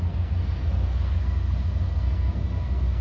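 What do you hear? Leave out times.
Gothenburg M31 tram running along the track, heard from inside the car: a steady, loud low rumble of wheels and running gear with a faint steady whine above it.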